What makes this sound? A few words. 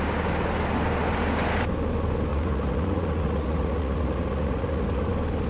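cricket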